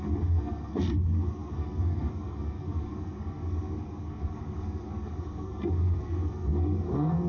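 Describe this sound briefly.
BMW 328i's straight-six engine idling unevenly, heard from inside the cabin.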